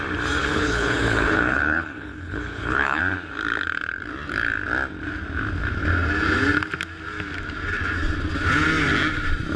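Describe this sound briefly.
Off-road dirt bike engines revving hard and easing off again and again as the rider works along a rough trail. Other bikes rev close by, with a few sharp knocks and clatters.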